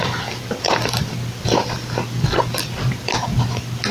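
Thick fluffy slime being squeezed and kneaded in the hands, giving a few faint, irregular sticky clicks and pops as air pockets burst.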